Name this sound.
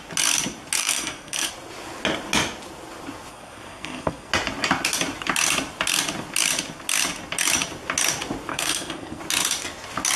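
ratchet wrench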